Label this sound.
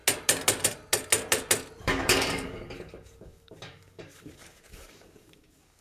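exhaust pipe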